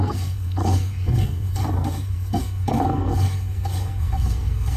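Fingers mixing panko breadcrumbs on a ceramic plate, with a few light clicks against the plate, over a steady low hum.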